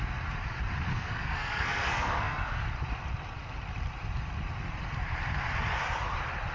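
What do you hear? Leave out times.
Wind rushing over an action camera's microphone on a moving bicycle, as motor vehicles pass one after another, each swelling and fading, about four in all.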